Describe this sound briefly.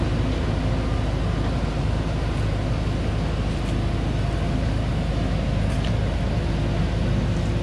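Diesel engine of a log-laden Thaco Forland FC950 4WD truck running steadily under load as it crawls slowly along a muddy forest track, a constant low drone.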